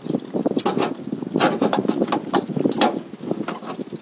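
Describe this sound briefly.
Hands working at the underside of a rusty old vehicle body.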